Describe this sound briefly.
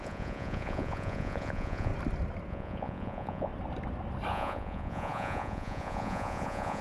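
Water from a garden hose nozzle rushing and churning into a coolant funnel on the radiator, over a Chrysler 3.6 Pentastar V6 running rough with a heavy misfire. The misfire follows severe overheating from a blown heater core hose, which the mechanic fears has damaged the head gasket or cylinder head.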